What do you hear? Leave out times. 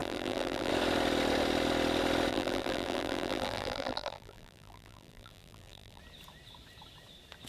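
Chrysler Sea King two-stroke outboard motor running with its lower unit in a water-filled test barrel.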